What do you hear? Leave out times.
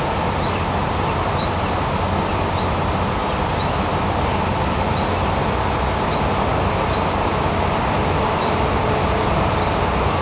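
Outdoor trackside ambience.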